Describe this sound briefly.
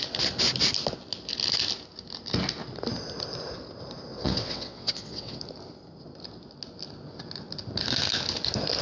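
Hands pressing and fiddling with a plastic Master Chief action figure and its parts.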